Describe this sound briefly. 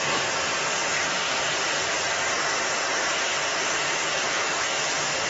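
A high-pressure jet washer runs with a steady motor hum under the loud hiss of its water jet spraying onto plastic air-conditioner parts.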